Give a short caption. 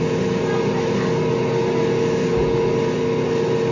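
A steady machine hum holding one constant pitch, like a motor or engine running.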